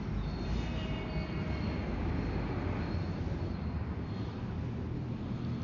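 A steady low rumble of background noise, like distant traffic, with faint thin high tones about half a second in.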